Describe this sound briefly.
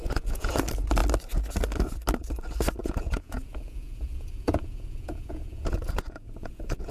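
Repeated knocks and scrapes of a dashcam being handled and set back on its mount, over the low rumble of the car on the road.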